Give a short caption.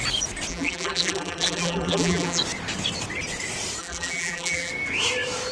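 Small birds chirping again and again, over light scratching strokes of a brush working end sealer onto sawn beech end grain.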